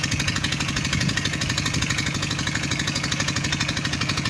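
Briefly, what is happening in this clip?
Engine running steadily at an even speed, a fast, constant low throb that does not rise or fall.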